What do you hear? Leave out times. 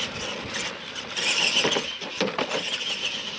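Electric Clod-style RC monster trucks racing on a dirt track: a high motor and gear whine that wavers with the throttle, over tyre rumble.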